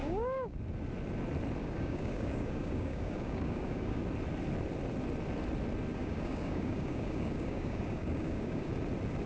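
Yamaha R15 V3's single-cylinder 155 cc engine held at high revs at full speed, largely buried under a steady rush of wind over the microphone.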